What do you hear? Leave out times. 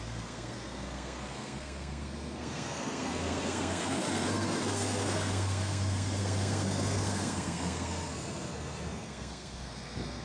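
A 2002 Pierce Dash tiller ladder truck with a Detroit Diesel Series 60 engine drives past amid city traffic.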